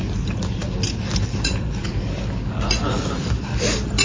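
Table ambience at a meal: scattered light clinks of cutlery against dishes and glass over a steady low room hum, with faint voices in the background.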